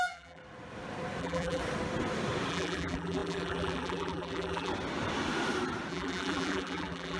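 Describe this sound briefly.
Train passing close by.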